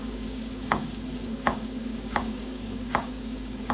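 Kitchen knife slicing a zucchini into rounds on a wooden cutting board: six crisp knocks of the blade meeting the board, about one every three-quarters of a second, over a steady low hum.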